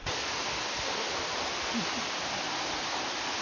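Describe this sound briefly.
Jeongbang Waterfall's falling water.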